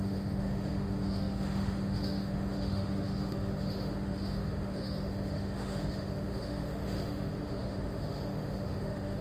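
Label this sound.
insect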